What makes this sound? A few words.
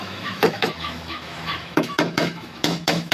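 handsaw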